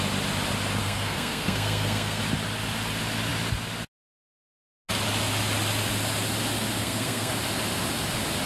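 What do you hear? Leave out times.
Steady rushing water noise of vehicles driving through floodwater, over a low steady engine hum.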